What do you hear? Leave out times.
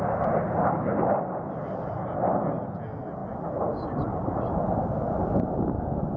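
Military jet aircraft flying low over the airfield in formation, a loud, steady jet roar that swells and eases as they pass.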